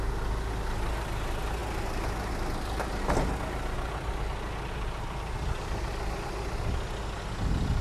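A light truck's Hyundai engine idling steadily, with one sharp click about three seconds in.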